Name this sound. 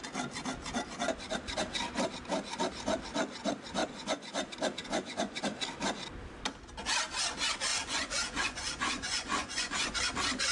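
file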